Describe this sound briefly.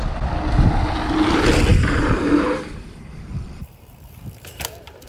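Mountain bike rolling fast down a dirt jump line.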